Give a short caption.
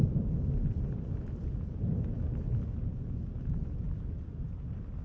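Rolling thunder with its bass boosted.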